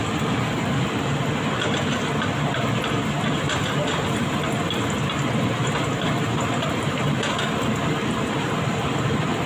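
Chopped garlic and ginger sizzling steadily in oil in a nonstick pan, sautéing. Scattered pops and ticks come through the middle stretch while a plastic spatula stirs them.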